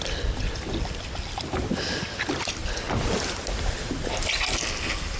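Lake water slapping against a fishing boat's hull under a low wind rumble, with scattered small clicks and knocks, a cluster of them about four and a half seconds in.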